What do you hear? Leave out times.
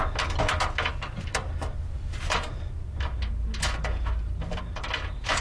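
Light clicks and knocks of small bolt hardware being handled and finger-threaded into the steel lid pivot of a cargo enclosure, over a low steady rumble.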